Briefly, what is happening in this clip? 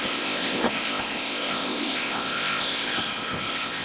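Ride noise aboard a narrow-gauge steam train's carriage: a steady rush and rattle of the coach and wheels on the track, with scattered sharp clicks.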